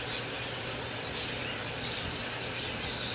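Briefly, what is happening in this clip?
A large flock of blackbirds calling together: many short, high, falling chirps and whistles overlapping without a break, over a steady low hum.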